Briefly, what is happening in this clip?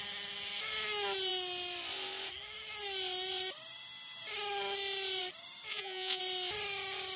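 Electric power tool motor whining on metalwork.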